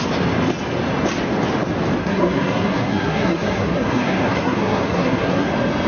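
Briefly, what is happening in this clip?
Freight wagons rolling past close by: steady loud noise of steel wheels on the rails, with irregular clicks as the wheels cross the rail joints.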